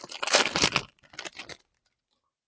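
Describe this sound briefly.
Foil baseball card pack wrapper being torn open and crinkled, in a run of sharp rustling, crackling bursts.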